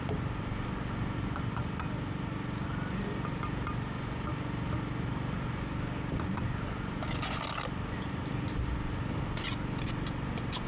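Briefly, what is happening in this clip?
Trowel and stone work while bedding stones in lime mortar.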